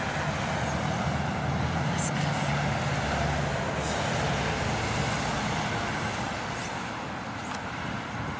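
Wind buffeting the microphone: a steady, dense rushing noise.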